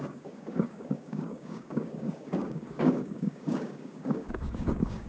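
Footsteps on a wooden plank boardwalk, a steady walking pace of about two to three knocks a second. Wind begins rumbling on the microphone near the end.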